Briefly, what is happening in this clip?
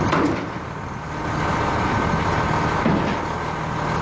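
International DT466 inline-six diesel of a 1991 International 4900 dump truck running steadily, with the PTO hoist working the steel dump bed as the bed is lowered.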